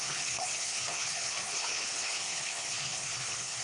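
Julienned potato strips frying in hot oil in an iron wok over a wood fire, a steady sizzle, with one light click about half a second in.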